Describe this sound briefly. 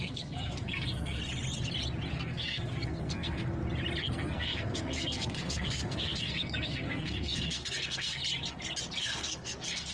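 A flock of budgerigars chattering: many rapid, overlapping high chirps and warbles, over a low steady background hum.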